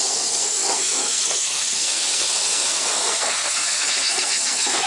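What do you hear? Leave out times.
Compressed-air blow gun blasting dust and cat hair out of a vintage tube transmitter chassis.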